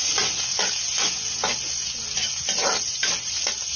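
Sliced onion and garlic sizzling in hot oil in a wok, with a metal spatula scraping and clinking against the pan about twice a second as they are stirred.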